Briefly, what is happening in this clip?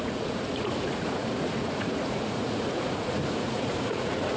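Waterfall pouring into the sea inside a rock cave.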